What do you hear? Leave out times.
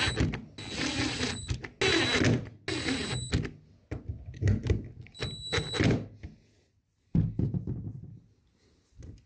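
Small clicks and knocks as the valve parts and screws are handled on a metal bench.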